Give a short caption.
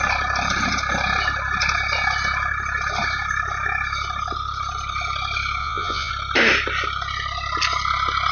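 Eicher 333 tractor's diesel engine running steadily under load while driving a rotavator through dry soil.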